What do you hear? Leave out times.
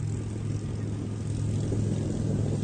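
A steady low motor hum that grows slowly louder, over an even rushing noise.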